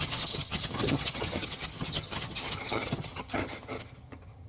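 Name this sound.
gallows trapdoor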